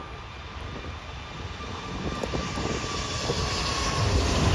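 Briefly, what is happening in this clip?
British Airways Airbus A380's four Rolls-Royce Trent 900 engines at takeoff power as the jet rolls down the runway and lifts off.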